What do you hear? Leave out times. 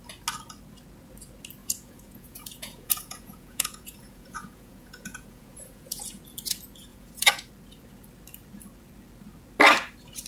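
Scattered light clicks and small knocks of a 3D-printed plastic robot figure's joints and parts being moved by hand.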